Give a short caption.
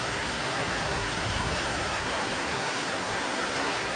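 Heavy rain falling steadily on corrugated roof sheets, an even rushing patter.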